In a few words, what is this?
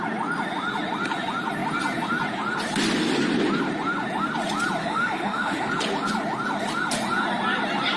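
siren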